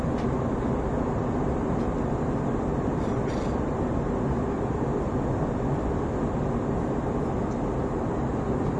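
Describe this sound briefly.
Steady jet airliner cabin noise in cruise flight: the engines and the air rushing past the fuselage make an even drone with a low steady hum.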